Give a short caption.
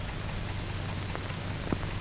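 Old film soundtrack noise: steady hiss over a low hum, with a few scattered clicks and pops.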